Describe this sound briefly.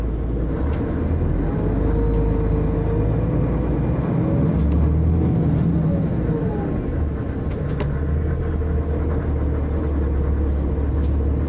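Diesel engine of a Setra S 315 UL city bus with a manual gearbox idling steadily.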